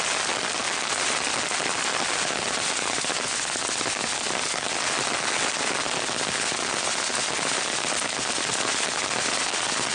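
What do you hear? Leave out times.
Heavy downpour falling on a paved path and the surrounding trees and grass: a dense, steady hiss of rain.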